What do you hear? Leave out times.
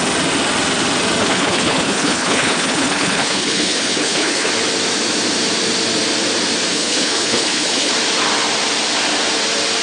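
Steady industrial noise of ship-repair work under a hull: machinery running and metal being cut.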